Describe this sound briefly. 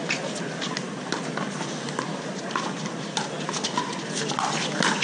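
Irregular sharp pops of pickleball paddles striking plastic balls, many overlapping from the busy venue.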